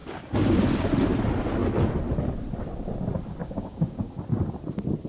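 A thunderclap breaks sharply about half a second in and rumbles away over the next two seconds. Rain pattering with many small drops fills the rest.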